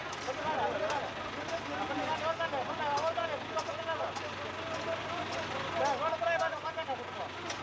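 Men talking over the steady hum of an idling truck engine, with repeated sharp strikes of a long-handled pick digging into packed earth and broken bricks.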